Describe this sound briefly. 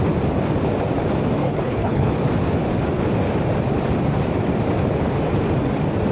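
Steady rush of wind buffeting the microphone of a scooter riding at highway speed, blended with road noise.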